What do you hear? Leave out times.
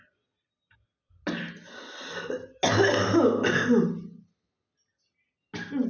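A woman coughing and clearing her throat over and over in separate bouts with short pauses, a real chest cough as she tries to bring up phlegm.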